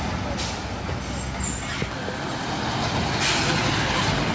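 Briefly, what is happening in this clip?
Diesel city buses passing close and pulling away from a stop, their engines running under the steady noise of traffic.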